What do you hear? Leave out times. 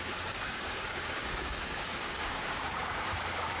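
Outdoor ambience: a steady, even hiss with a thin, continuous high-pitched insect drone and a low rumble underneath.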